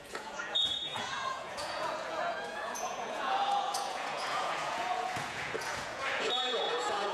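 Pickup basketball game in a gym hall: a ball bouncing on the court with scattered sharp knocks, and players calling out, echoing around the hall.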